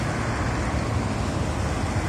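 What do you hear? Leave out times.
Road traffic noise with a low rumble and wind buffeting the microphone.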